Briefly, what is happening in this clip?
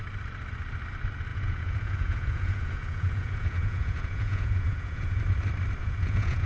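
Cruiser-style motorcycle engine running under way with a steady low rumble.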